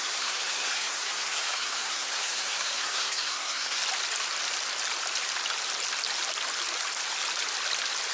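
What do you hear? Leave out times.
Shallow stream running over rocks and ice: a steady rush of water.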